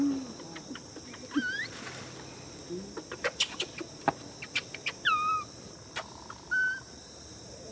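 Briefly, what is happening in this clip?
Steady high insect buzz.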